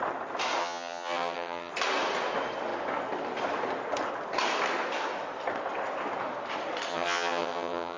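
Foosball being played on a Leonhart table: irregular sharp clacks and knocks as the hard ball is struck by the rod-mounted figures and hits the table walls, with thuds of the rods.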